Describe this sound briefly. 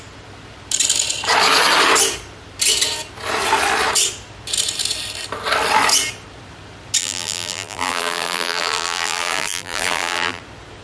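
Micro RC pickup truck, a 1:67-scale Toyota Hilux diecast converted to radio control, driving in spurts on a wooden tabletop: the raspy whir of its tiny drive motor and wheels on the wood. It starts and stops many times.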